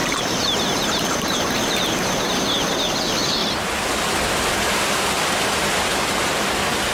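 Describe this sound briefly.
Rainforest ambience.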